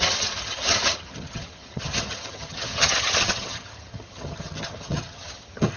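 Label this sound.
rustling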